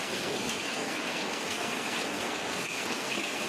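Dense hail with heavy rain clattering on the sheet-metal roof of a petrol station canopy, a steady loud hiss of many impacts; many of the hailstones are the size of table-tennis balls.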